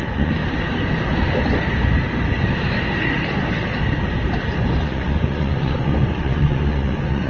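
Wind buffeting the microphone as a low, uneven rumble, with a faint thin high tone in the first half.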